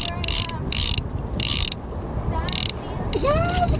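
Spinning reel's drag ratcheting in short bursts, several a second, as line is pulled off the spool, then only now and then. Near the end a person calls out with a rising voice.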